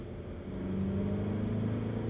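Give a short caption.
Mini Cooper S's 2.0-litre turbocharged four-cylinder engine accelerating, heard from inside the cabin.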